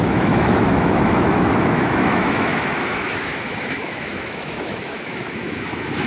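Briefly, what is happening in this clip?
Ocean surf breaking and washing up a sandy beach.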